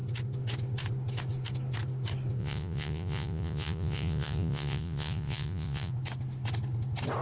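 Scissors snipping paper in quick, short cuts, about four snips a second, cutting a row of small notches along the edge of a paper strip. A steady low hum runs underneath.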